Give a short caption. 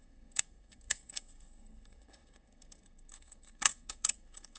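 Small scissors snipping at a clear plastic pouch, with the plastic crinkling: irregular sharp snips and clicks.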